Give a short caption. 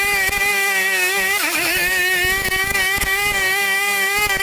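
Two-stroke chainsaw running at full throttle, ripping lengthwise along a log to saw off planks.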